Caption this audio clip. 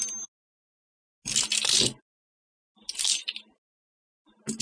picking up keys from a table
car-keys, keys, OWI, pick-up, table